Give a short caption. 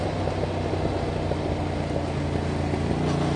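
2021 Yamaha MT-07's 689 cc parallel-twin engine through its stock exhaust, running under changing throttle while riding.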